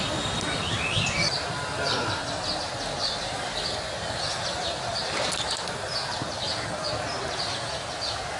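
Birds chirping outdoors, with one short high call repeated about twice a second through the second half, and a couple of sharp clicks about five and a half seconds in.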